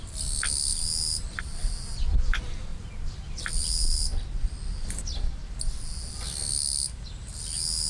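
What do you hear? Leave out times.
A tiny knife chopping vegetables on a small wooden cutting board, with scattered sharp taps of the blade against the wood.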